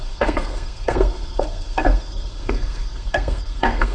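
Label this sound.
spatula stirring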